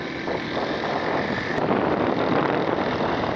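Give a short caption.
Steady rush of wind and vehicle noise from riding along a road.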